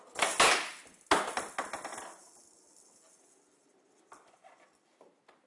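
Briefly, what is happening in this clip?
Showdown rally: the yellow Showdown ball, rattling with the metal pellets inside it, is struck back and forth with wooden bats and clatters against the wooden table's side walls.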